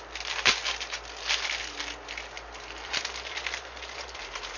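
Packaging of a makeup brush set crinkling and crackling in irregular bursts as it is handled and opened, with a sharper crackle about half a second in.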